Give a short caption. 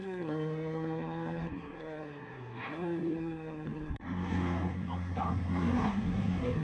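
Volvo 240 rally cars' engines revving hard, pitch climbing and dropping again and again through gear changes and lifts, as the cars pass one after another, with some tyre squeal as they slide through the corners.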